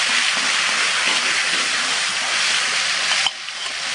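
Hot cooking oil in a wok sizzling steadily as a ground spice paste of red chilies and garlic is scraped in and starts to fry. A little before the end the sizzle drops much quieter, with a faint click.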